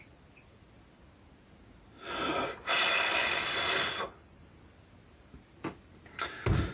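A person breathes in, then breathes or blows out hard for over a second. A few light clicks follow, and a dull knock comes near the end.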